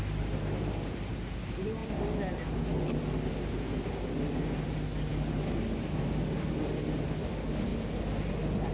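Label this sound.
background rumble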